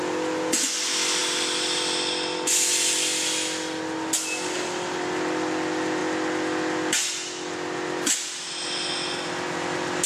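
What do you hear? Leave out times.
Air-ride suspension on a bagged 1990 Toyota pickup being switched.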